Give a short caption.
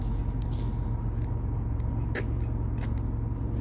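Bicycle rolling along a paved path: a steady low rumble of the tyres.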